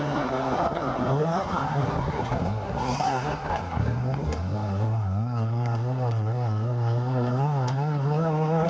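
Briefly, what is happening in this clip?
Engines of GAZ-51 autocross race trucks running hard on a dirt track. The engine pitch climbs and drops again and again as the trucks accelerate.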